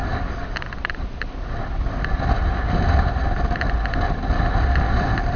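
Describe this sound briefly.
Wind rumbling on a body-worn camera's microphone and knocking of the camera as it is carried over rough grass.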